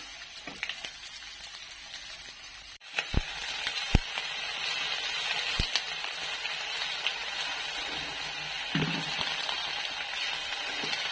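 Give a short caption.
Vegetables stir-frying in hot oil in a wok: a steady sizzle.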